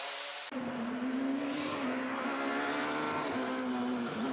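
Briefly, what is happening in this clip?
Rally cars, among them a Subaru Impreza and a Peugeot 207, driven flat out on a tarmac stage: engine notes climbing and dropping with throttle and gear changes, several passes cut one after another.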